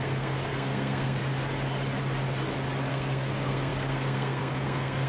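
Steady drone of forge-shop machinery: a constant low hum under an even roar, with no hammer blows.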